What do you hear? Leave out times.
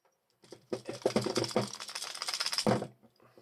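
Small metal items clinking and rattling as a torch is picked out from among kit on a workbench, ending in one loud knock.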